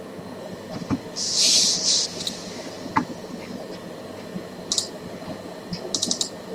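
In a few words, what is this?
computer mouse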